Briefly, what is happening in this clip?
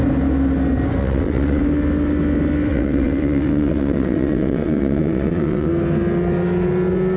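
A Suzuki sport motorcycle's engine running hard at high revs on track.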